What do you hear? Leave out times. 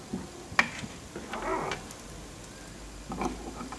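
Screwdriver tightening screws that fix a top plate to a linear guide block: irregular small metallic clicks, ticks and scrapes of tool and screws, with a few sharper knocks.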